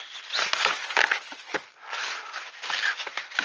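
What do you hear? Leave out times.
Handling noises of a fabric cover being fitted over a stainless-steel fitting and tied down with cord.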